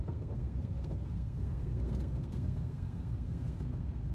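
Seat Ibiza being driven, heard from inside the cabin: a steady, low rumble of engine and tyres.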